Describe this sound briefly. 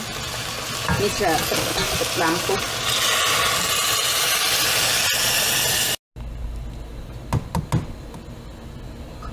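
A metal spoon scrapes and clinks as it stirs pork chunks and peanuts in a hot stainless steel pot, with light sizzling.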